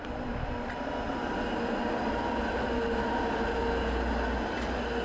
Sound effects > Vehicles
A Tram passes by
A tram passing by. The sound was recorded at Hervanta (Tampere, Finland). The sound was recorded using Google pixel 6a microphone. No extra gear was used and no editing was performed. The sound was recorded for further classification model development, with a goal to classify vehichles by sound.
Tram, Tram-stop